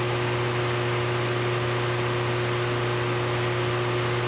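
Steady low electrical hum with a fainter higher tone over a constant hiss, unchanging throughout.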